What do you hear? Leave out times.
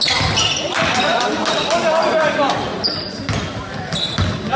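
Live basketball game in a sports hall: a basketball dribbled on the hall floor, with players and spectators calling out and talking, echoing in the large hall.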